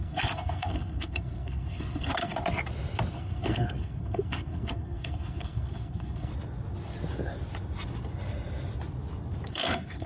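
Ratchet and Torx socket working on a serpentine-belt tensioner: scattered sharp metal clicks and clinks, a quick cluster about two seconds in and the loudest clank about nine and a half seconds in.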